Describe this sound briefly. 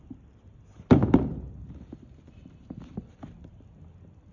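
Handling noise from a pair of Air Jordan 13 sneakers and their cardboard box.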